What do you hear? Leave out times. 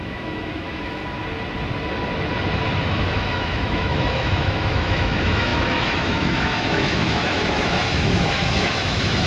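Boeing 777-200ER's twin General Electric GE90 turbofans at takeoff thrust during the takeoff roll, lift-off and climb-out: a heavy rumble under a high whine that falls in pitch as the jet passes.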